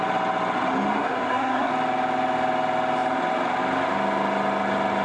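Diesel fuel-system test stand running an FPE PowerFlow 750 CP3 high-pressure injection pump as it is brought up to about 3,000 rpm. It makes a loud, steady mechanical hum whose tone changes about three and a half seconds in.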